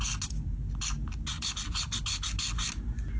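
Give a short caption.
Art marker tip rubbing across a colouring-book page.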